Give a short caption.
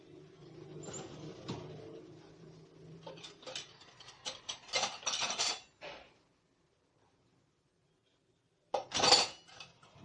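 Stainless steel pots, plates and vessels clinking and clattering against each other and the wire racks of a dishwasher as they are handled.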